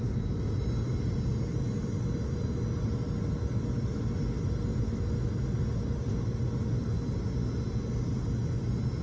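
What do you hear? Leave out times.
Boeing 717-200's tail-mounted Rolls-Royce BR715 turbofans heard inside the cabin from a rear seat during approach: a steady low drone and rumble.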